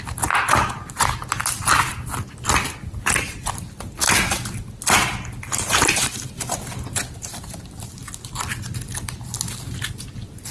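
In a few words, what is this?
slime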